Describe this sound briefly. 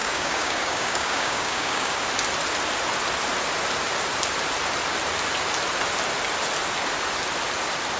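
Steady rain falling, with a fine patter of drops.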